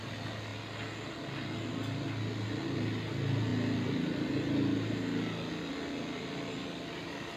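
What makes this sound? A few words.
motor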